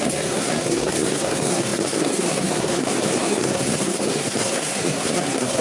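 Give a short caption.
Heavy downpour pelting a flooded street, a dense, steady hiss of rain on standing water with no let-up.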